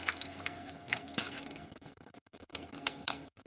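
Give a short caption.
Scattered sharp clicks and taps as fingers press the buttons on the front panel of a Pioneer KEH-M5000 car cassette radio, over a faint steady hum.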